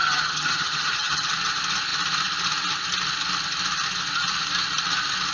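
Trophy truck's engine running steadily at low speed, heard onboard, with a short whoop that rises and falls in pitch at the very start.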